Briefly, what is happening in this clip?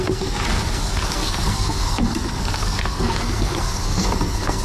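TOMRA reverse vending machine running with a steady hum while empty plastic bottles are pushed one by one into its intake, with irregular clicks, knocks and crinkles of plastic as each bottle goes in.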